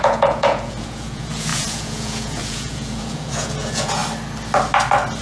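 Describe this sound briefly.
A resin brush dabbing and stroking wet fiberglass.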